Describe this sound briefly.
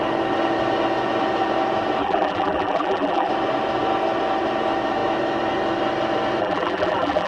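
Electric paint mixer running steadily.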